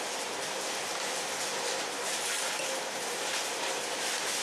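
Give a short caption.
Metal serving spoons and ladles clinking and scraping against stainless steel food pans as a burrito wrap is filled, over steady background noise.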